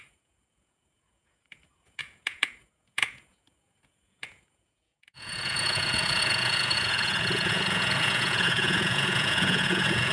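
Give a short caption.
Sharp small clicks as tiny screws are driven with a precision screwdriver.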